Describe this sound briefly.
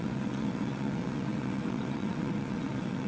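Steady low mechanical hum with a thin held tone in it, like a fan or small motor running in the room, broken by a few faint clicks.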